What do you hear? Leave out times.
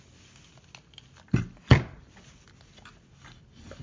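Handling knocks and clicks as a folding knife's blade is worked into the seam of a two-piece wooden lead-sinker mold to pry the halves apart.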